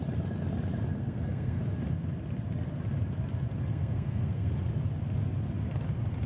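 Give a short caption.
Big cruiser and touring motorcycles rumbling as they ride slowly past along a street, mixed with passing car traffic.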